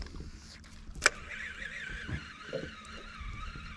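Baitcaster fishing reel: a sharp click about a second in, then a fluttering whir as the line is wound in, over light wind and water lapping.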